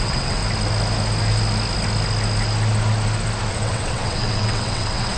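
Insects chirping in the background: an even high pulsing, about five pulses a second, with a steady high whine, over a low steady hum.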